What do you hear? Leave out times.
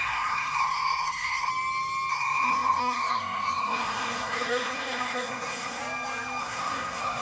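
Several fire truck sirens sounding together.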